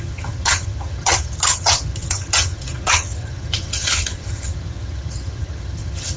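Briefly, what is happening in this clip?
Glossy glitter slime being squeezed, folded and stretched by hand, giving sticky wet clicks and crackles.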